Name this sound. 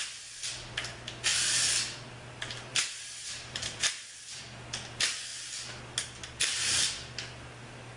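cordless drill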